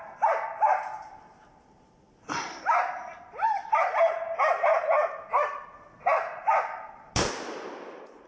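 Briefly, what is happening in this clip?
Hunting dogs barking in quick runs at a marten up in the trees, holding it there for the hunter.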